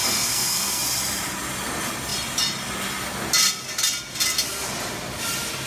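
Automated tube-processing production line running: a steady mechanical hum with several short, sharp noises between about two and a half and four and a half seconds in.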